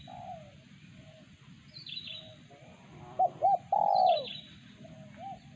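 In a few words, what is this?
dove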